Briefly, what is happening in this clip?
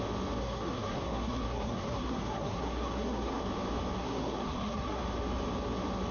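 Steady background hum and hiss of room noise, with several steady tones, like a fan or air conditioner running.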